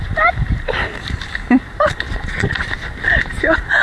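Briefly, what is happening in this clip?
Camera handling noise and knocks as carried items slip and are grabbed.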